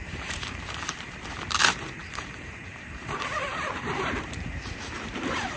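Nylon tent vestibule zipper being pulled open in short rasping runs, with the fly fabric rustling, after a sharp click about one and a half seconds in. A low wind rumble on the microphone underneath.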